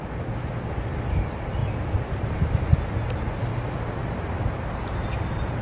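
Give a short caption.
Outdoor ambience: a steady hiss with small songbirds chirping now and then in short high notes, and a few soft low thumps.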